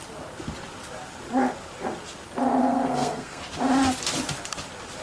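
Cocker spaniel puppies whimpering: three short, low, crooning whines, the longest lasting under a second midway. Light scratching and clicking of small claws runs through it.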